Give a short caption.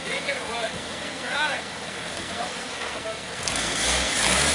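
Lifted, roll-caged Jeep's engine running at low revs as it crawls over boulders.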